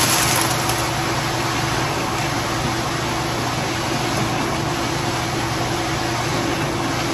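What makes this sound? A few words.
washing machine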